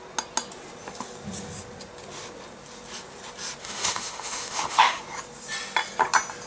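Knife cutting through a crisp, flaky deep-fried samosa on a wooden board. A few sharp clicks come near the start, then a run of crackling crunches in the second half as the blade breaks through the pastry.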